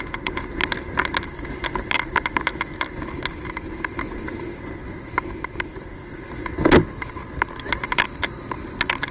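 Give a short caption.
Riding noise from a moving motorbike on its mounted camera's microphone: a steady low rumble of road and wind noise, broken by frequent sharp clicks and crackles.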